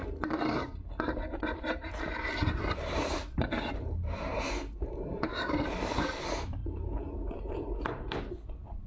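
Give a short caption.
Close-up eating sounds of a mouthful of noodles.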